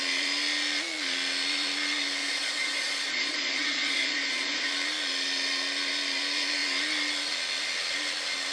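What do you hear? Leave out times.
Electric machine polisher running on car-style paint with polishing compound: a steady motor hum and pad hiss, the pitch dipping slightly now and then as the pad is pressed.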